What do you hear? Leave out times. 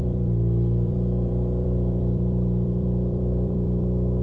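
2020 Subaru WRX's turbocharged flat-four engine idling through the quad exhaust tips shortly after a cold start.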